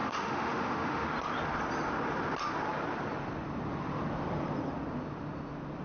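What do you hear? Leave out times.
A hatchet chopping kindling.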